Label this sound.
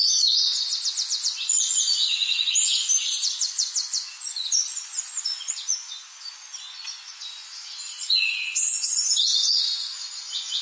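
bird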